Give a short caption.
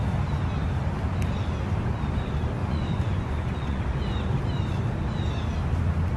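A small animal chirping over and over.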